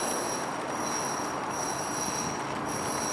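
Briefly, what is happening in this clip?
A train running on the tracks below over a steady rush of traffic.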